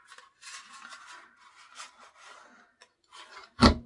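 Paper rustling and sliding faintly as a sheet of pink cardstock is positioned in a handheld corner rounder punch, with a few small clicks. Near the end comes a sharp, louder snap as the punch cuts the corner.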